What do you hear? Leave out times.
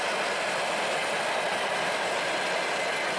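Tank wagons of a freight train rolling past on the rails: a steady rolling noise of wheels on track.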